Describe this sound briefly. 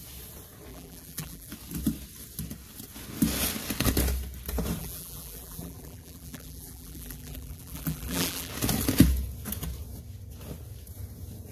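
Kitchen sponges loaded with Comet cleansing powder and Ariel detergent paste being squeezed and pressed by gloved hands in a sudsy sink: irregular wet squishes with crackling foam.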